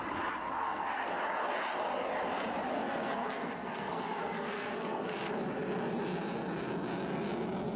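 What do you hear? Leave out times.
Eurofighter Typhoon fighter jet's twin Eurojet EJ200 turbofans, a loud, steady jet engine noise as the aircraft manoeuvres overhead with its afterburners lit.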